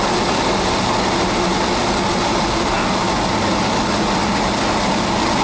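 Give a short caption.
Steady engine hum and road noise heard inside a car's cabin as it cruises along a highway.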